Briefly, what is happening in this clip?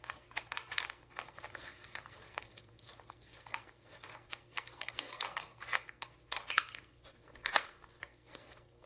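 A German Shepherd working a plastic treat-puzzle feeder: irregular clicks and clatters as its nose pushes and flips the plastic lids and sliding bone pieces, mixed with the crunch of the dog chewing the treats it finds.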